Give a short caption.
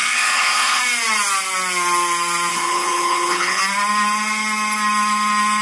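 Dremel rotary tool with a sanding drum grinding down a buggy's rear gearbox case to clear the camber link.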